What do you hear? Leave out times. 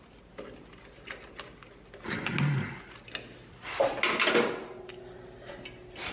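Hands working on tractor wiring with small hand tools: scattered light clicks and rattles of wires, meter probe and pliers.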